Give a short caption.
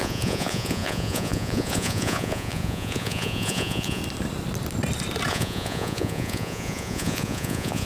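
Wood fire crackling, with scattered sharp pops and snaps from the burning logs and embers. Birds chirp now and then in the background.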